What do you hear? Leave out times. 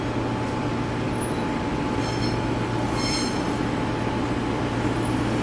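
East Midlands Trains Class 222 Meridian diesel multiple unit approaching and drawing into the platform.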